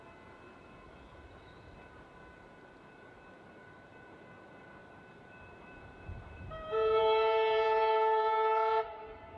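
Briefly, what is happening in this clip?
Horn of an approaching Tait electric suburban train.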